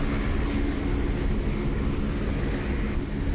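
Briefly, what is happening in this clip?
Four turboprop engines of a Lockheed C-130J Super Hercules running steadily as it rolls along the runway: a continuous propeller drone with a steady hum of several tones over a wide rushing noise.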